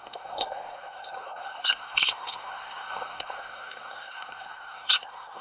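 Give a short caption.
Old RTV sealant being scraped and peeled off the flange of a metal transmission pan: a few short, squeaky scrapes.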